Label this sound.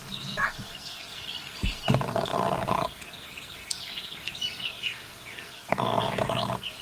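wild turkey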